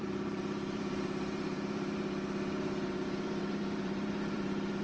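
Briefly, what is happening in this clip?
Outrigger boat's engine running steadily under way, an unchanging drone, with water splashing and spraying off the outrigger float.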